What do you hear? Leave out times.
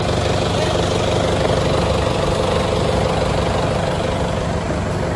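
Steady low mechanical hum with a few faint constant tones, like an engine or machine running at idle.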